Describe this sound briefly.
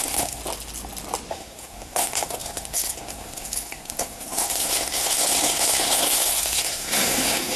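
Plastic shrink wrap being picked at, torn and peeled off a DVD case, crinkling and crackling. The film clings to the case.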